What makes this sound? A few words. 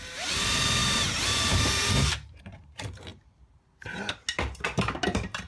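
cordless drill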